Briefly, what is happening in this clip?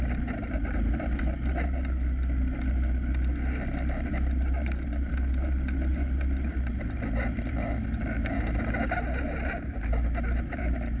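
Polaris ATV engine running steadily as the quad rides along a dirt trail, heard through a camera mounted on the machine's front rack, deep and loud with little change in pitch.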